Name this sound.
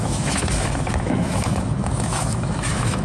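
paper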